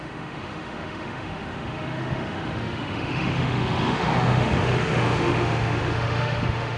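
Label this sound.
vehicle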